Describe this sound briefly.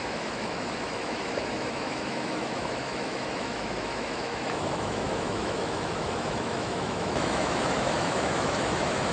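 Mountain creek rushing over rocks, a steady wash of water noise.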